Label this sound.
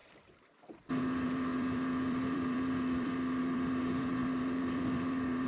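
boat motor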